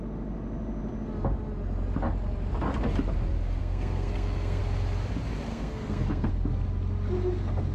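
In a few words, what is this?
excavator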